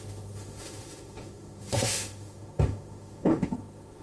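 Kitchen handling sounds: a short rustling hiss about two seconds in, then two sharp knocks of kitchen items against a hard surface near the end, the second the louder.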